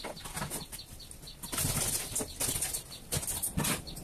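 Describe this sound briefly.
Washing up at a stainless steel sink: a cloth scrubbing and wiping the metal basin, with small knocks and rustles.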